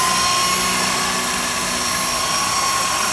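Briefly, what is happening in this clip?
Walkera Lama 400 electric coaxial RC helicopter in flight: a steady motor whine over the rushing of its rotors, the whine wavering slightly in pitch with the throttle.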